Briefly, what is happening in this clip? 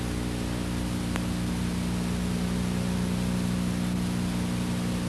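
Steady electrical mains hum over hiss on the blank audio track of an old videotape.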